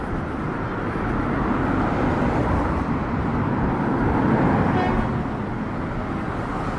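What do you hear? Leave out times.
Street traffic.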